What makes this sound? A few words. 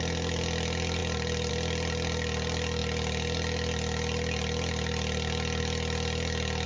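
UTV engine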